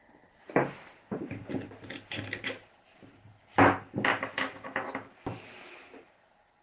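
Parts of a homemade scrap-wood strap winder being handled: wood knocking and rubbing on wood, with a sharp knock about a second in and a louder one near the middle.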